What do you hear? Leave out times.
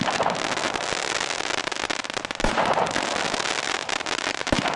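World Class Fireworks 'Stadium Pride' 500-gram, 25-shot firework cake firing its shots in sequence: sharp reports over dense crackling.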